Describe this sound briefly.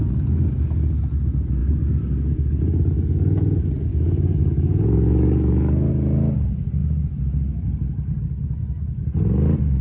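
Several ATV and side-by-side engines running at low speed through mud, their pitch rising and falling as the throttles are worked. There are stronger revs a few times.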